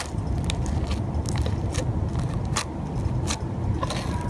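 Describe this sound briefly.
Pink floam, slime packed with tiny foam beads, being pressed and squished by fingers, giving irregular crackling clicks and pops over a steady low hum.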